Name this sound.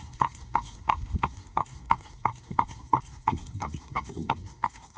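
horse hooves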